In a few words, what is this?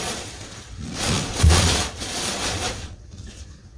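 plastic bag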